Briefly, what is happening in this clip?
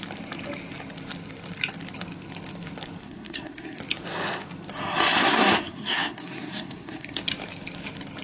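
A person eating instant ramen noodles from a hot pot: chewing, with several short noisy slurps spaced through.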